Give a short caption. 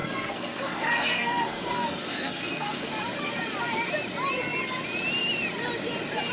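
Several children's voices calling and shouting over one another in overlapping babble, over the steady drone of the inflatable's air blower.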